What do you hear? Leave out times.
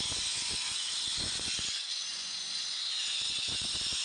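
Handheld angle grinder with a stone-cutting blade running through a marble slab.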